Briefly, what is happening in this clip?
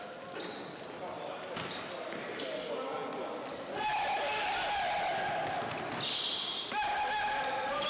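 Basketball bouncing on a hardwood gym floor during play, with players shouting and calling out to each other on court.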